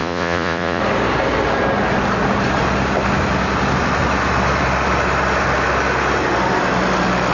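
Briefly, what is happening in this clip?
John Deere 6330 Premium tractor pulling a trailer.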